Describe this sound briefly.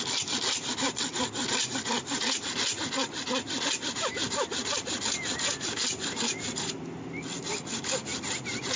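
Hand saw cutting through a log in quick, regular back-and-forth strokes, with a couple of short pauses.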